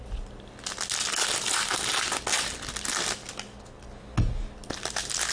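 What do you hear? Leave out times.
Foil wrapper of an Upper Deck hockey card pack being torn open and crinkled by hand, in two spells of sharp crackling with a single dull knock between them.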